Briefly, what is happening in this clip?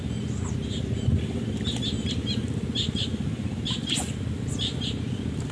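Small birds chirping in short, quick calls again and again over a steady low rumble.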